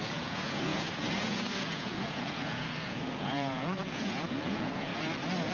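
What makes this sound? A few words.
dirt bike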